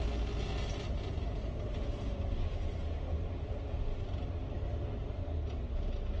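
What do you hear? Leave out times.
Volvo B9TL Wright Gemini double-decker bus on the move, heard from the upper deck: a steady low rumble from the engine and drivetrain with road noise and a few brief clatters from the body.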